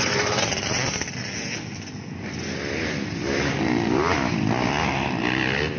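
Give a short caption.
Several dirt-bike engines revving and easing off as they race around a muddy track, their pitch rising and falling and overlapping.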